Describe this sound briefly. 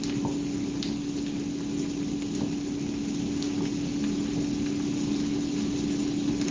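Honey sesame sauce of butter, garlic, soy sauce and vinegar sizzling steadily in a hot stainless skillet, with small crackles and a steady low hum underneath.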